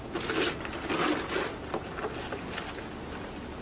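The zipper of a leather hexagonal crossbody bag's front compartment being pulled open in a few short rasps, followed by lighter handling noise.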